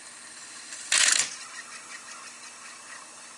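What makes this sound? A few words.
cassette deck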